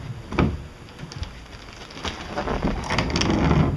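Handling noises from working on a large boat panel: a few separate knocks in the first two seconds, then a longer scraping rustle that builds and is loudest near the end.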